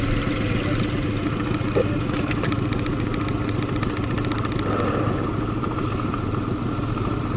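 Small outboard motor on an inflatable boat idling steadily, a constant even hum.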